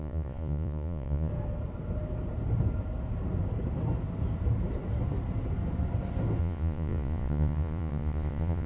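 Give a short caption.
Keio 8000 series train running, heard from inside the car: the Hitachi GTO-thyristor VVVF inverter and traction motors whine in several tones that rise slowly in pitch as the train gathers speed, over a steady rumble of wheels on rail.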